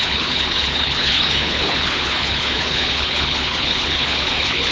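Heavy truck's diesel engine idling as a steady low rumble, under a steady high hiss.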